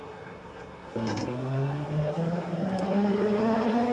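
A motor vehicle engine comes in loud about a second in, and its pitch climbs slowly and steadily as it accelerates.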